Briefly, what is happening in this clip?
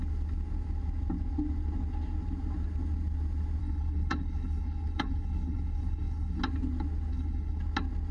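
Fishing boat's engine running with a steady low drone.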